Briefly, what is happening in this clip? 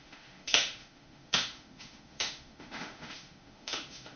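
Hands handling trading cards and their cardboard and plastic packaging: scattered sharp clicks and taps at irregular intervals.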